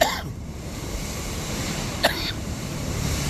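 Wind rumbling on the microphone over the steady low noise of a moving river boat and the water around it. A brief vocal sound at the start and a short sharp sound about two seconds in.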